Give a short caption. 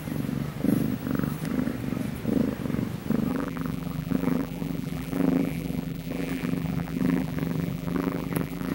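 A long-haired grey domestic cat purring while being scratched under the chin.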